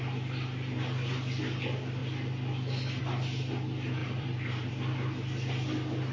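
A steady low machine hum, with faint scattered clicks and rustles over it.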